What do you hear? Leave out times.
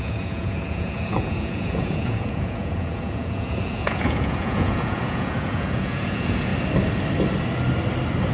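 Leipzig NGT10 (Solaris Tramino) low-floor tram running slowly through a street junction.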